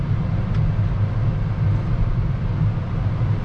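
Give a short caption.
John Deere 6155R tractor's six-cylinder diesel engine running steadily while pulling a reversible plough, heard from inside the cab.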